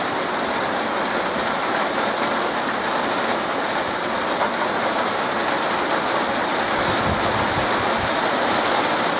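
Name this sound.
rain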